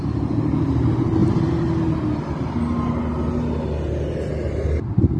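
Double-decker bus driving past, its engine giving a steady hum with a faint tone above it, loudest about one and a half seconds in. Near the end, wind gusts rumble on the microphone.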